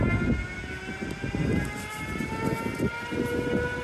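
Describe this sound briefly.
Siemens Vectron electric locomotive accelerating away, its traction converters and motors whining in several tones that slowly rise in pitch.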